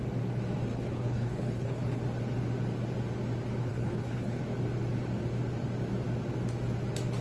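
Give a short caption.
Steady low hum with the rushing noise of running air from room ventilation, unchanging throughout.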